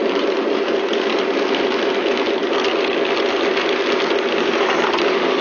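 HO scale model train running on the layout: a steady motor hum with the rattle of wheels rolling over the track, getting louder about four and a half seconds in as the cars pass close by.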